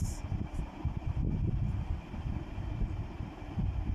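Fine-liner pen writing on paper, heard mostly as irregular low bumps and rubbing from the hand and pen pressing on the page.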